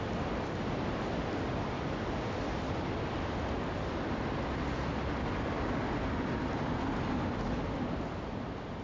inside the giant cave, sound of the waves
Zoom H2n MS +XY
29 October, ~10:00